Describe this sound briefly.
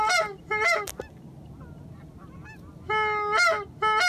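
Goose call blown close by in honking sequences. Each held low note cracks upward into a honk.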